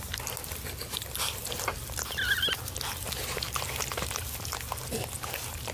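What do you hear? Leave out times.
Dachshund licking and nibbling a newborn puppy clean: faint wet smacks and clicks, scattered and irregular.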